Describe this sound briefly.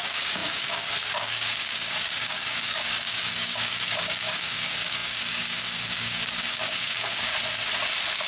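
Shredded cabbage sizzling in a hot frying pan.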